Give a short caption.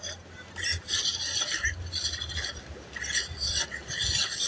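MN99S 1/12-scale RC rock crawler driving through a shallow, rocky river: its small electric motor and gears running in stop-start spells, with water splashing and tyres knocking and scraping on stones.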